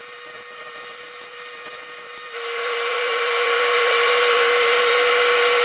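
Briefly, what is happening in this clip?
AC TIG welding arc on aluminum from a PrimeWeld 325X, a steady high-pitched buzz with hiss.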